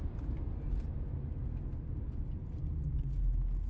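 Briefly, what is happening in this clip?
Lexus SC300's 2JZ inline-six pulling hard through the gears, heard from inside the cabin.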